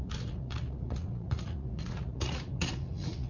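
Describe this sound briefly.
Fork mashing and spreading avocado on toast on a plate: a long run of short scrapes.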